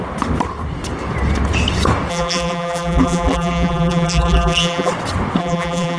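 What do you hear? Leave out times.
Tennis ball being struck by a racket and bouncing on a hard court during a baseline rally: sharp pops.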